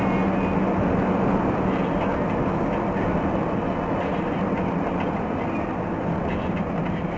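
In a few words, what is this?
vehicle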